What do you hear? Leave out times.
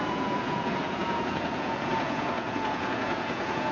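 A tracked tank driving slowly on a paved street: engine running and steel tracks clattering, with a steady whining squeal that falls slowly in pitch.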